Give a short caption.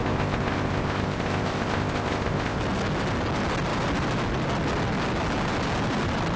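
Wind rushing over a camera microphone mounted low on a moving electric scooter, mixed with tyre and road rumble from the scooter's wheels on a concrete road. A loud, steady rush with no changes.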